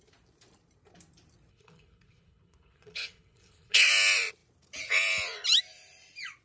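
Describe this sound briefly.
Alexandrine parakeets squawking in a nest box.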